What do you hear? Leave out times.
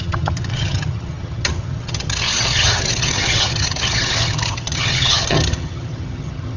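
Hand-cranked torque multiplier ratcheting and clicking with a couple of sharper clicks as it is worked to loosen the third-stage low-pressure turbine wheel of a Pratt & Whitney PW545A turbofan.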